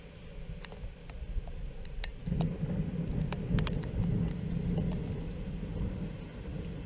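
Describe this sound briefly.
Long rolling thunder from a lightning strike about 900 m away.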